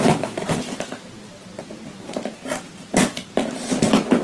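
A cardboard shipping box being handled while its packing tape is picked and scratched open: short scratches, taps and rustles, with a quiet stretch about a second in and a sharper, louder one a little after three seconds, followed by a quick run of small scrapes.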